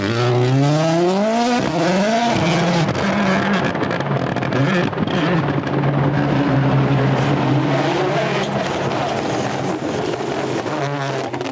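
Ford Puma Rally1 rally car's turbocharged four-cylinder engine accelerating hard, revs climbing in quick steps through the gears over the first couple of seconds, then holding a steady high note as the car pulls away; the revs climb again near the end.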